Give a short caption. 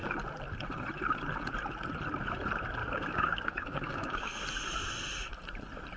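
Scuba diver breathing through a regulator underwater.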